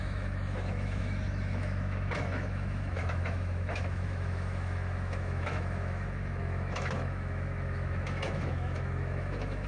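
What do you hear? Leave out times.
Caterpillar hydraulic excavator's diesel engine running steadily while digging mud, its note dipping and recovering a few times with the load.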